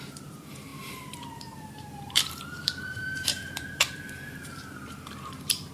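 A faint siren wailing slowly, its pitch sliding down, jumping back up, then easing down again. Over it come about five sharp clicks and crackles of plastic dipping-sauce cups being peeled open and handled.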